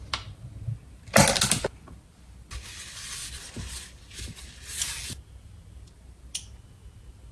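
A few clicks and a short loud clatter of kitchenware being handled, then a paper towel rubbing around the inside of a nonstick frying pan, a dry wiping noise lasting a couple of seconds with a brief pause, and a last small click.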